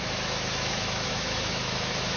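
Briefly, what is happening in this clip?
Diesel engine of a 4HYM-1 walk-behind crawler mini combine harvester running steadily while it cuts rice. It grows louder.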